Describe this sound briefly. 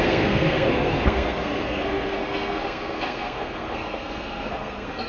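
London Underground Northern line train (1995 Stock) running with low rumble and wheel clatter.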